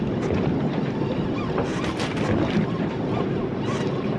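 Boat's outboard motor idling steadily, with wind on the microphone and a few short knocks and splashy hisses as a fish is reeled in.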